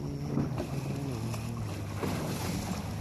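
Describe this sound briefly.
Yamaha outboard motor on a Boston Whaler running with a steady low hum, under wind on the microphone and the wash of water along the hull.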